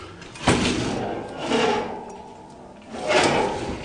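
The lower metal door or drawer of an old General Electric range is pulled open by hand. A clunk about a second in is followed by a few seconds of metal scraping and rattling.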